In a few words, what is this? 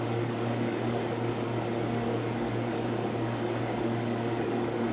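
compressor piston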